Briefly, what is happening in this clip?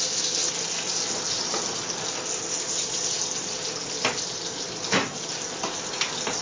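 Brill fillet frying in butter in a frying pan: a steady sizzle.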